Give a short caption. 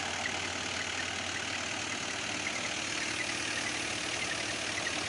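Tractor-powered portable flour mill (atta chakki) running steadily under the tractor's engine, a constant mechanical hum and drone while it grinds grain into flour.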